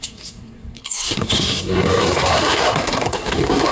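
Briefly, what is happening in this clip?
Astral Spriggan and Guilty Longinus Beyblade Burst spinning tops whirring and scraping on a plastic stadium floor, with many small clacks. The sound dies down to a quieter stretch of sparse ticks as one top spins on alone.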